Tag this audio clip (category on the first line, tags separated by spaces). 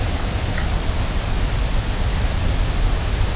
Soundscapes > Nature
meadow nature phenological-recording